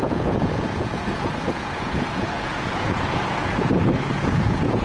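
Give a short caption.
City road traffic: cars driving past on a cobbled roundabout, a continuous traffic noise that swells and eases as vehicles go by.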